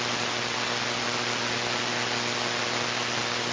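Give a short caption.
Shortwave AM static hiss from an online radio receiver.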